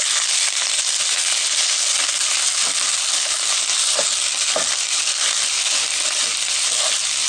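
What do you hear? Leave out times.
Rice, beef and egg sizzling in a nonstick frying pan as a spatula breaks up and stir-fries the rice, with scattered taps and scrapes of the spatula against the pan.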